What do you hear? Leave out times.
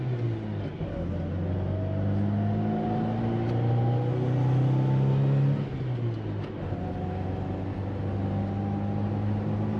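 Moskvich-403's M-412 four-cylinder engine, breathing through a freshly fitted Weber carburettor, heard from inside the cabin on the move. The engine note climbs in pitch in several runs, broken by gear changes, as the car accelerates along the highway.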